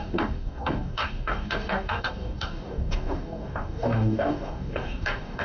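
Chalk tapping and scraping on a blackboard as words are written: a quick, irregular run of sharp clicks as each stroke lands. There is a short, low hum about three and a half seconds in.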